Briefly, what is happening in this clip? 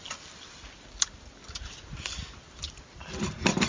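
Close-up chewing of a mouthful of food, with wet smacks and many small clicks.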